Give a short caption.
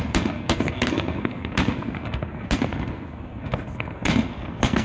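Fireworks display.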